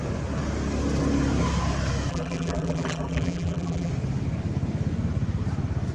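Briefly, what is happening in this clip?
A motor vehicle going past.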